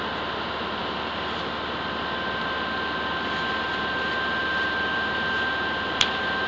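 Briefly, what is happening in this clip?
Fire engine running steadily at the scene, a continuous mechanical drone.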